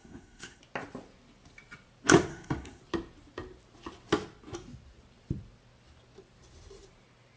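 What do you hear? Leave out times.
Metal case and circuit-board assemblies of a Merlin helicopter control display unit being handled during teardown: irregular clicks, knocks and scrapes of metal parts.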